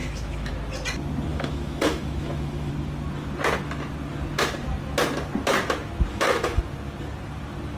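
A series of sharp plastic clacks as hard plastic toys are handled and knocked together, about eight in all: one about two seconds in, then a quick run of them through the middle.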